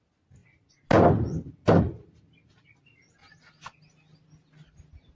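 Two heavy wooden thunks, a little under a second apart, as a solid wooden panel door is knocked against its timber frame. Light wooden clicks and taps follow as it is handled.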